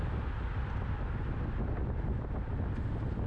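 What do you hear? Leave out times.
Steady wind rushing over the microphone of a cyclist riding at race speed, with road noise underneath.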